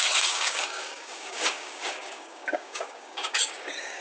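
Handling of a cardboard model kit box: a brief rustling scrape at the start, then a few faint light taps and clicks.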